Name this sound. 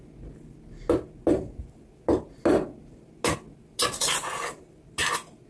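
spoon and bowl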